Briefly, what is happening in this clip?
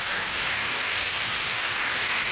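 Heavy rain pouring onto a swimming pool's water surface: a steady, even hiss.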